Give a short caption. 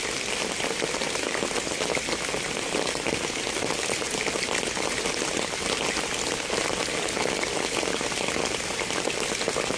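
Steady rain: an even hiss thick with individual drops striking close by, at a constant level.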